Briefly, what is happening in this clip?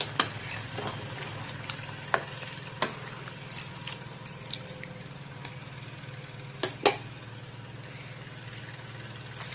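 A metal spoon clinks and scrapes now and then against a kadai as mutton curry is stirred after water has been added. The clicks are short and irregular.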